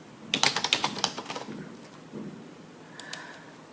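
Computer keyboard being typed on: a quick run of soft key clicks in the first half, then a few isolated clicks near the end.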